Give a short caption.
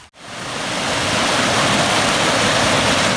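Mountain stream rushing over rocks. A steadier flow comes first.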